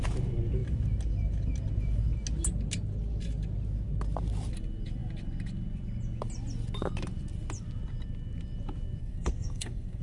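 Scattered short metallic clicks and clinks from hand tools and parts being handled at a TVS 50 moped's clutch and belt drive, over a steady low background hum.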